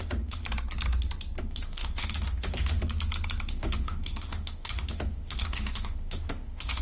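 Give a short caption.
Typing on an MZ60 60% mechanical keyboard fitted with clicky Kailh Box Jade switches: a fast, dense stream of sharp key clicks.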